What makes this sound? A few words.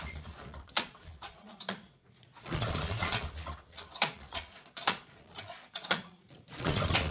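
snowmobile engine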